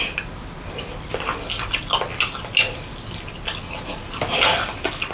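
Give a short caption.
Close-up wet chewing and lip-smacking of rotisserie chicken: many small wet clicks and smacks.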